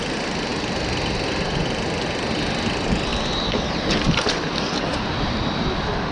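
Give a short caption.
Wind buffeting the microphone of a handlebar-mounted camera on a moving bicycle, a steady low rumble mixed with the sound of the tyres rolling on pavement.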